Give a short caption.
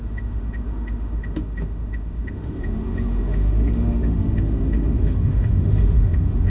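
Car cabin on the move: steady road and engine rumble, with the engine note rising and falling a few times as the car pulls away and slows.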